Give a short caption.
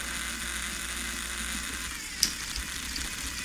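Scattered light clicks and knocks of pencils and Lego parts being handled.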